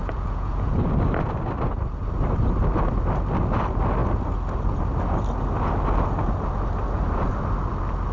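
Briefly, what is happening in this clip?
Gusty wind buffeting the microphone through the open pickup cab, over the low steady rumble of the idling truck.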